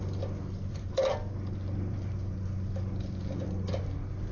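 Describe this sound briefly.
Sharp metallic clicks and a brief scrape as pliers bend a cotter pin back over a castle nut on the front suspension.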